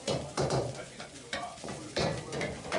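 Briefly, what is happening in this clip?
Fried rice stir-frying in a wok over a gas flame: a metal ladle repeatedly scraping and knocking against the wok over the sizzle of the rice.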